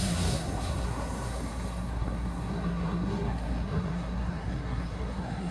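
Steady low hum and rumble inside a Toronto TTC Line 1 subway car. A high hiss fades away about half a second in.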